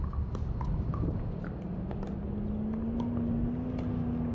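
Pickleball paddles striking the plastic ball and the ball bouncing on the hard court during a rally: a string of sharp pops. Under them is a low rumble and a steady hum that rises slightly and cuts off suddenly near the end.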